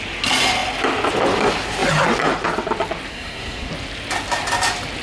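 Pork spare ribs bubbling and sizzling in a reduced honey sauce in a frying pan, with a run of utensil clatter and scraping in the first half.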